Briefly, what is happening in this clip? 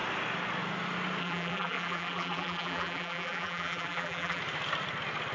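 Diesel-electric locomotive (CC206) running as the train approaches slowly.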